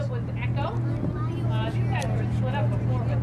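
Steady low drone of a boat's engine, with people talking over it.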